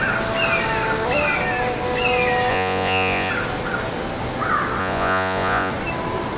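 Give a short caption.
Birds calling in the trees.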